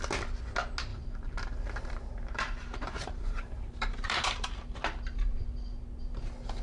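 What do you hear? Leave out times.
Pokémon card blister packaging, paper-card backing and plastic, being torn and crinkled open by hand, in a series of short crackles and rips.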